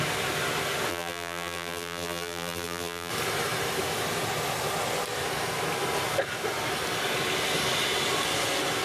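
Potato fries deep-frying in a large wok of hot oil: a steady, loud sizzle. A single sharp clack about six seconds in, as the wire basket works in the wok.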